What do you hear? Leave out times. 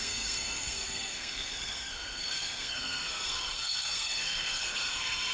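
Handheld electric power saw running with a steady high whine as it cuts along a wooden board.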